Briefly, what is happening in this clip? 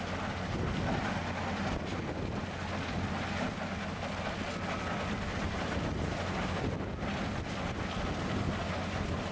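Fabtec portable belt feeder with an auto grizzly running steadily: a constant low mechanical drone from its drive. Wind buffets the microphone.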